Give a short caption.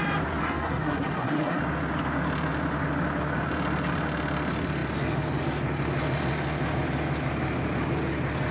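Farm tractor engine with its exhaust pipe cut short, running steadily, heard from the cab.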